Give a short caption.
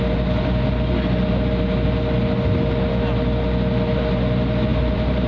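Steady cabin noise of an Embraer 175 taxiing, heard from a seat behind the wing: its twin jet engines running at low taxi thrust with an even rushing hum and two steady mid-pitched tones.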